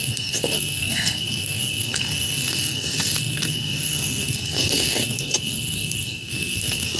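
Insects chirping in a steady rhythm, one very high-pitched pulse a little more often than once a second, over a continuous high-pitched trill, with a few light knocks and taps.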